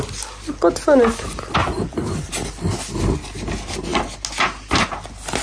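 A series of sharp clicks and knocks from the parts of a ride-on unicorn toy being handled and fitted together, with a brief voice about a second in.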